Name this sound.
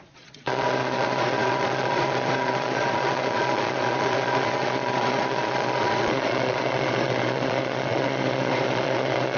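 freeze dryer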